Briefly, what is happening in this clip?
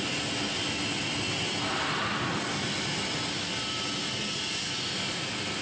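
Industrial bubble-type strawberry washing machine running: the air blower keeps the water in the tank churning with bubbles, making a loud, steady noise with a faint low hum beneath it.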